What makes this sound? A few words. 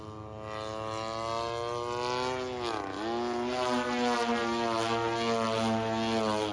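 RC plane engine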